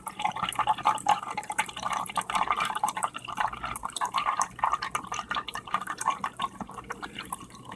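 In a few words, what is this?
liquid stream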